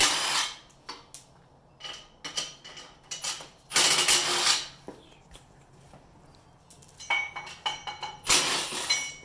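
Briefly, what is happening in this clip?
Cordless Milwaukee impact driver with a socket, run in several short spurts on the axle-flange nuts.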